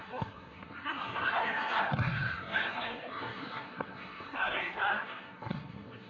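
Voices calling out over a football match, with four sharp thuds of the ball being kicked on the dirt pitch; the loudest comes about two seconds in.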